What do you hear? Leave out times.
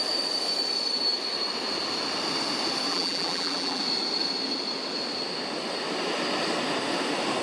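A train running along the rails close by.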